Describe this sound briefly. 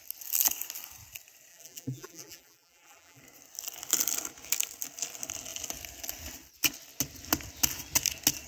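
Hand-cranked meat grinder crushing wafer ice cream cones: irregular crunching and crackling as the brittle cones break up in the auger.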